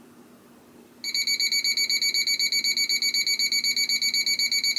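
Piezo buzzer on a ZH-YU ZB206+ battery tester starting about a second in and sounding a continuous, rapidly pulsing high-pitched beep. It signals that the discharge test has finished.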